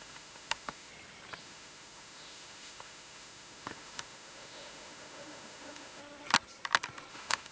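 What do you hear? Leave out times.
Forest insects buzzing steadily at a high pitch, with irregular sharp clicks and taps scattered through.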